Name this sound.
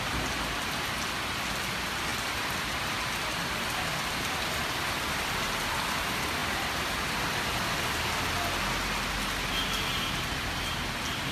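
rain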